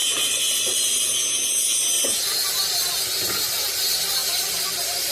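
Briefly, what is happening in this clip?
Electric arc welding.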